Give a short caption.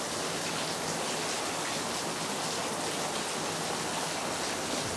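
Steady monsoon thunderstorm rain falling, an even, unbroken hiss of rain.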